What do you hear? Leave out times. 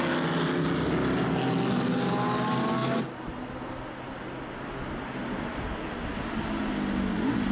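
Historic sports-prototype race cars going past at speed on a wet track, their engines rising and falling in pitch as they accelerate and shift.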